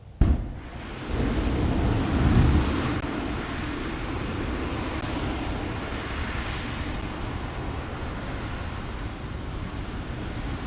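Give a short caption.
RS-25 liquid-hydrogen/liquid-oxygen rocket engine hot-firing on a test stand.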